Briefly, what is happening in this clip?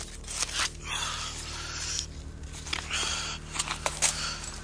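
Irregular scraping and crunching noises with scattered clicks, over a steady low hum.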